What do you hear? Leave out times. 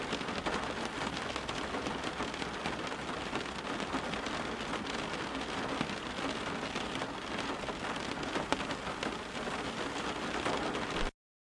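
Steady rain.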